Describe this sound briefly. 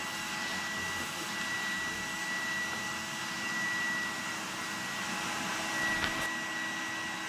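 1988 Numatic Henry HVR200 cylinder vacuum cleaner running steadily with a high whine.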